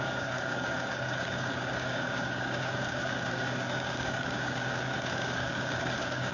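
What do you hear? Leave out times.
Electric model train motor running as a diesel locomotive slowly hauls a Lionel crane car along the track: a steady high whine over a low hum.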